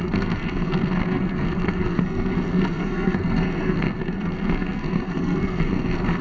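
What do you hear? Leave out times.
Steady rumbling road noise of a mountain bike rolling along a dirt towpath, heard through a GoPro's microphone: tyre rumble on the packed dirt mixed with wind on the microphone.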